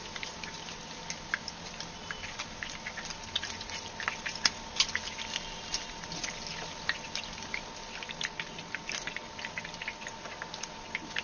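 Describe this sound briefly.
Chicken pieces frying in shallow oil in a pan.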